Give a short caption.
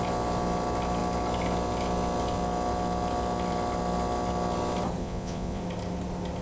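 DeLonghi EC860 espresso machine's vibratory pump humming steadily as it pushes water through the portafilter and a shot pours into the glass.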